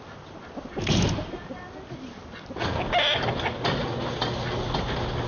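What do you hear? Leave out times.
Farmyard chickens calling now and then.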